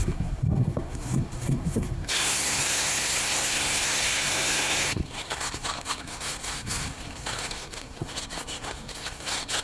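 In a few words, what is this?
aerosol spray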